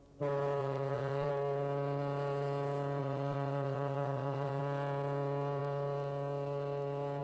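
A ship's horn sounding one long, steady blast of about seven and a half seconds, which dies away shortly before the end.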